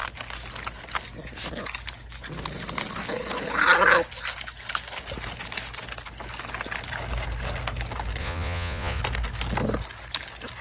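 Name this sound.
dog growl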